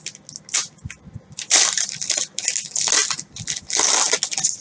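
Plastic wrapper of a trading-card cello pack crinkling and tearing as it is cut and pulled open, a run of crackles with two louder bursts about two seconds in and about four seconds in.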